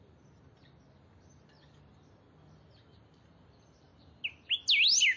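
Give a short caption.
Caged picahueso (golden-billed saltator) singing: three short, loud phrases of quick whistled notes.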